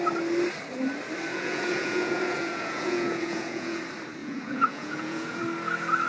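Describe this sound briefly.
Ford XA Falcon coupe doing a burnout: the engine is held at high revs, sagging and climbing back up again and again, while the rear tyres spin and squeal on the bitumen.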